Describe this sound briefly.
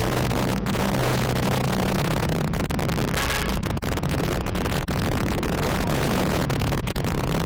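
Yamaha Aerox 155 scooter's single-cylinder engine running with a low hum that shifts in pitch as it speeds up and slows. Loud, steady wind and road rush on the handlebar camera's microphone covers it.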